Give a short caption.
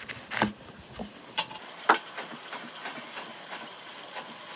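Large kitchen knife chopping vegetables on a wooden cutting board.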